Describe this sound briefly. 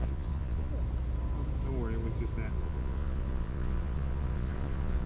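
Steady rumble of road traffic.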